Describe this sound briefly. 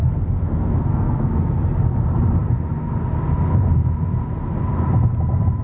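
Car cabin road noise at highway speed: a steady low rumble of tyres and engine heard from inside the moving car, with a thin steady whine running through it.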